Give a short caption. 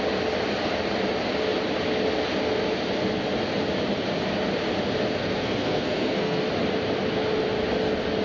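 Airliner jet engine noise at a steady level: a continuous rushing sound with a faint steady tone in it, neither rising nor falling.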